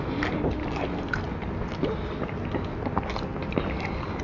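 A person chewing a mouthful of beef stew, with scattered small clicks and scrapes from a plastic fork in a foam takeout container.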